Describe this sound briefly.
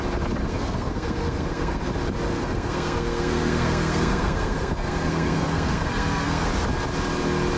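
Motorboat engine running steadily at cruising speed, heard from the helm, with the rush of wind and water along the hull.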